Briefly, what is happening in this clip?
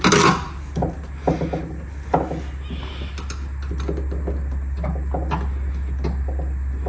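Hand screwdriver working a screw into a car's rear body panel: scattered small clicks and scrapes.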